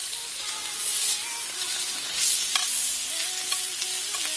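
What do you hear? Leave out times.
Pork belly slices sizzling in a skillet over a wood fire: a steady frying hiss with scattered crackles and spits of fat.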